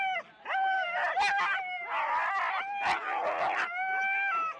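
Siberian Husky sled dogs in harness yelping and howling, with long high-pitched cries one after another and overlapping. Around the middle there is a dense stretch where many dogs cry at once. This is the excited noise of teams held back at the start line, eager to run.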